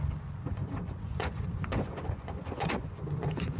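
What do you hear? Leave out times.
Irregular clicks and knocks from hand tools and metal parts being worked inside an open pickup truck door, as a door handle and its linkage are refitted with a socket wrench.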